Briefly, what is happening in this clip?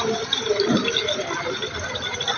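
Newborn baby sucking and swallowing fluid from an oral syringe: faint, irregular sucking sounds.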